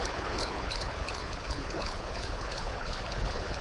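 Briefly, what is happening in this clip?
Steady outdoor noise of wind buffeting the microphone over water.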